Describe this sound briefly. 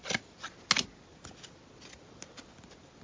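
Topps Bundesliga trading cards being handled and flipped through in the hands: short, crisp flicks and snaps of card against card, coming a few at a time at uneven intervals with quiet between.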